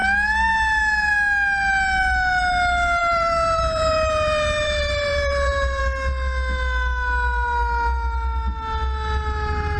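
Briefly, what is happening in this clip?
Seagrave fire engine's siren wailing.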